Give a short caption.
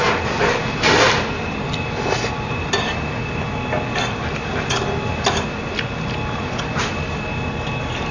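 Eating sounds of a mukbang: tteokbokki being slurped and chewed in a few bursts, with sharp clicks of metal chopsticks and a plastic ladle against a metal pot. A faint steady high tone runs underneath.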